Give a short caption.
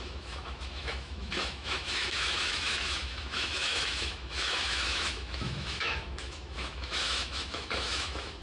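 A fabric storage bag rustling and swishing as it is tugged along a rolled-up felt puzzle mat, in irregular strokes.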